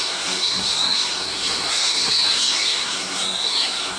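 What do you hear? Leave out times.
Outdoor ambience of many small birds chirping and calling in quick, overlapping notes over a steady background hiss.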